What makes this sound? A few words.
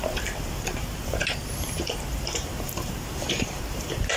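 kittens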